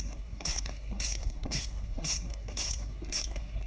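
Hand socket ratchet clicking in short bursts, about two a second, as it is swung back and forth on a nut holding the wire bracket of a truck starter motor.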